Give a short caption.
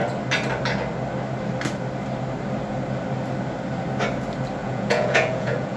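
Irregular metallic clinks and knocks, about a dozen.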